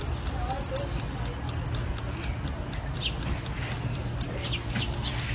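Backyard outdoor ambience: short high bird chirps a few times, over a run of faint, evenly spaced ticks about four a second and a steady low hum.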